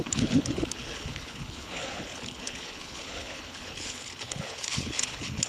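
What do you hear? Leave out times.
Mountain bike riding fast over a dirt and leaf-covered singletrack: steady tyre noise with frequent sharp clicks and knocks from the bike rattling over bumps.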